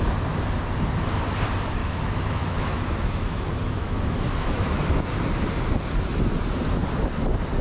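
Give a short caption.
Ocean surf washing onto a sandy beach, a steady rushing that swells now and then as waves break, with wind rumbling on the microphone.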